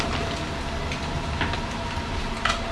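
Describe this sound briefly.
Steady low rumble and hum of a passenger train standing at a station platform, with a few light clicks and knocks through it.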